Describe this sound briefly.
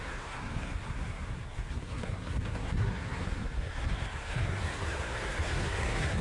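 Sea waves washing and breaking against shoreline rocks while wind buffets the microphone with a heavy low rumble.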